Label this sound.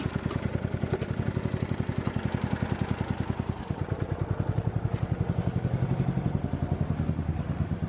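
lawn mower engine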